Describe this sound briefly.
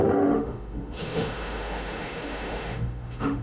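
A loud clatter of dishes.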